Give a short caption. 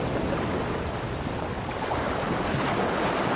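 Ocean surf.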